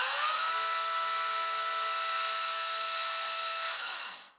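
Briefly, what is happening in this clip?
Einhell GE-LC 36/35 Li cordless chainsaw's brushless motor and chain running free with no load.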